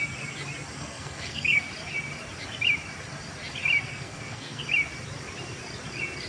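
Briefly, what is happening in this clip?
Sooty-headed bulbuls (kutilang) calling in a lively morning chorus.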